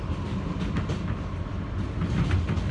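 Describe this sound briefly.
Kawasaki R160B subway car with Siemens propulsion running along elevated track: a steady rumble from the wheels with frequent clicks over rail joints.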